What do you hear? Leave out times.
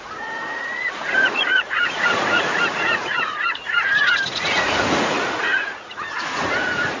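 Seaside ambience: gulls calling.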